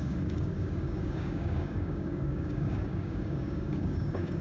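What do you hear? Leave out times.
Steady low hum and rumble of running machinery.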